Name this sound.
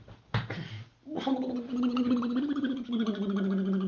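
human voice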